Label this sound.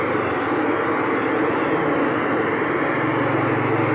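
sound system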